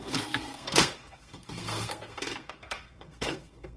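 Metal clatter and scraping of an electric oven's heating element and its clip being worked by hand inside the oven cavity, with a sharp knock about a second in and irregular clicks after.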